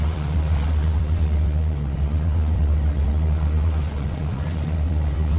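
Cruise boat under way: a steady low engine drone, with wind buffeting the microphone.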